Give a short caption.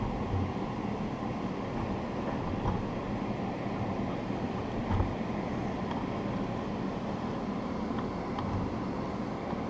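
Steady drone of an electric box fan running as a fume extractor, drawing air through a flexible duct while a toaster oven heats circuit boards. A few faint ticks.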